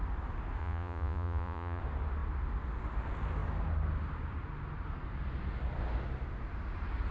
essen, berne street, traffic
At the Berne street on a small green island - Traffic passing by from both directions.
Projekt - Klangpromenade Essen - topographic field recordings and social ambiences
Essen, Germany, 8 June 2011, ~22:00